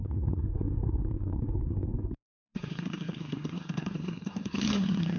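Small dirt bike (pit bike) engine running with a fast, even putter, cut off for a moment about two seconds in; about four seconds in it revs briefly, rising in pitch and falling back.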